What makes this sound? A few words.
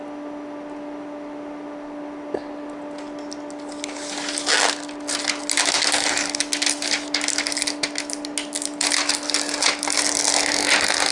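plastic film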